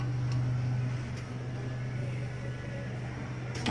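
Cup screen printing machine running with a steady low motor hum, a few light clicks, and one sharp mechanical clack near the end.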